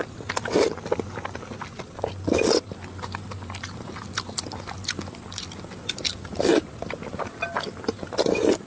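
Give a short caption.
Close-miked chewing and wet mouth sounds of a person eating whole boiled eggs soaked in chili oil.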